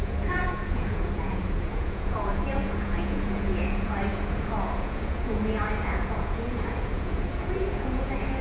Wende Station, Taipei City - Walking into the MRT station
Walking into the MRT station, Aircraft flying through, traffic sound
Taipei City, Taiwan, 4 May 2014